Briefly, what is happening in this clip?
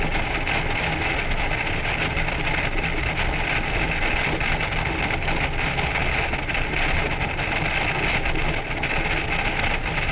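Honda Gold Wing motorcycle cruising, its engine running steadily under a constant rush of wind and tyre noise, heard from the trailer it is towing.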